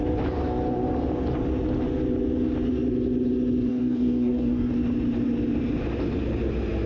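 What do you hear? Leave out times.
Sport motorcycle's engine running steadily under the rider, heard from the bike itself over a low rumble of road noise.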